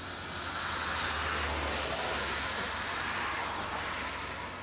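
A road vehicle driving past, its tyre and engine noise swelling to a peak about two seconds in and then fading away.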